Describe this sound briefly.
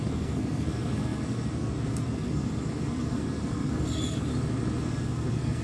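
Vehicle engine running steadily under load with road noise, on an uphill mountain drive: an even, unbroken low drone.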